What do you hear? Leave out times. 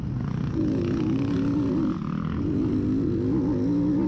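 KTM XC-W dirt bike engine being ridden hard off-road, revving up and down over and over as the throttle is worked, its pitch rising and falling.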